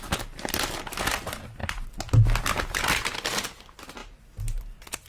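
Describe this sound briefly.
Foil card-pack pouch crinkling and rustling in bursts as it is opened and a cased card is slid out, with a few soft knocks.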